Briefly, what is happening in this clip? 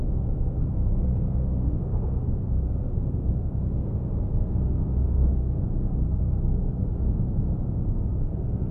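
Mercedes-Benz Actros 1848 truck heard from inside the cab while cruising at motorway speed: a steady low engine drone mixed with road and tyre rumble, with an occasional low thump.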